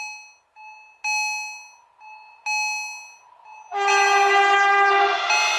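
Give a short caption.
Level-crossing warning bell ringing in evenly spaced strokes.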